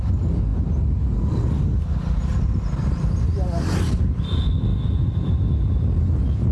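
Wind buffeting the microphone and a motorcycle's engine running as it rides along a road: a dense, steady low rumble. A brief voice cuts in about three and a half seconds in, followed by a thin high tone held for about a second and a half.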